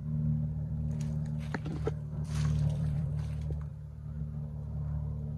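A steady low hum of a running motor, with a few light clicks and a short rustle about one and a half to two and a half seconds in.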